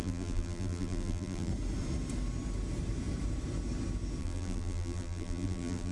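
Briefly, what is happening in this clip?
Boeing 737 cabin noise on final approach: a loud, steady rumble of engines and rushing air heard from inside the passenger cabin, with faint high whining tones over it.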